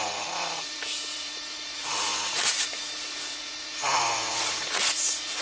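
Three short wordless sounds from a low human voice, each falling in pitch, with two sharp clicks, the second of them the loudest thing here. A faint steady electrical hum runs underneath.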